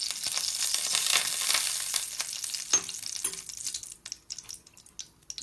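Hot oil sizzling in a preheated nonstick frying pan. The sizzle is loud at first and dies away over about four seconds, with two sharp ticks about halfway through and a few small crackles at the end.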